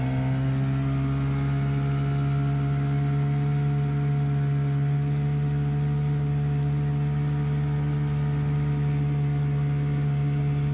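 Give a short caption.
10 hp Evinrude long-shaft outboard motor running under way, pushing the pontoon boat.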